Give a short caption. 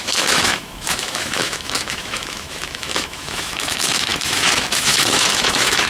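Pages of a book, a Bible, being leafed through.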